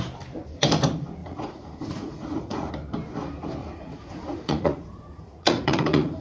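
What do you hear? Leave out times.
Steel workshop parts handled and knocked together: a drill chuck on its taper arbor and a three-jaw lathe chuck give a series of clinks, clunks and scrapes.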